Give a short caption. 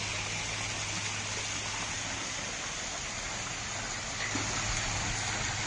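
Water pouring from the spouts of a wall fountain and splashing steadily into the basin below, with a low steady hum from the fountain's 1 HP pump motor underneath.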